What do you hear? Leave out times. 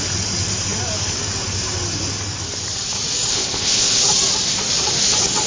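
Miniature steam locomotive venting steam.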